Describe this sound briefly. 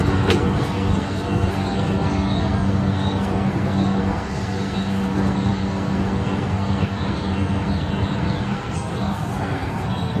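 Small engine of a child's yellow quad bike running as it is ridden.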